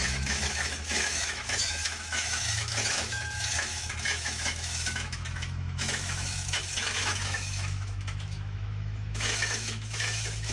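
Manual chain hoist hauling a truck's diesel engine upward: rapid metallic clinking and rattling of the chain through the hoist, with a couple of short pauses, over a steady low hum.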